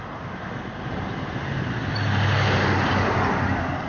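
A road vehicle passing by, its engine hum and tyre noise swelling to a peak about two to three seconds in, then fading.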